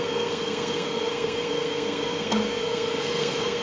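Steady machine hum with a light noise haze, and one short light click about two seconds in as the copper rods are handled in the cold-welding die.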